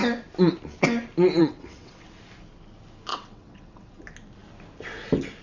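A man coughing: four harsh voiced coughs in quick succession in the first two seconds, then a single shorter cough near the end.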